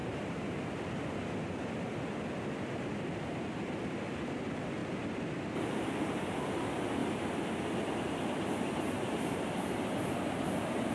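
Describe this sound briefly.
Steady rushing of a fast whitewater river.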